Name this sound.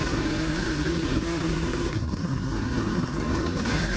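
dirt bike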